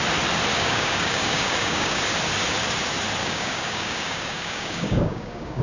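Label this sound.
rain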